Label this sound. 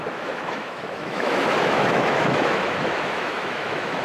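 ocean waves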